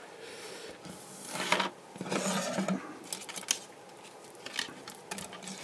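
Handling noise from the plastic parts of an LED panel light and a loose strip of LED tape being moved about by hand. It comes as a few bursts of rustling and scraping in the first three seconds, then scattered light clicks.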